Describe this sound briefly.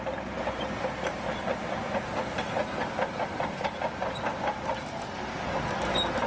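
Shantui DH17C2 crawler bulldozer working.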